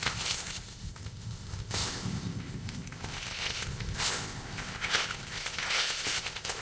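Dry coconut fronds rustling and crackling as they are pulled from a pile and dragged by hand, in irregular bursts.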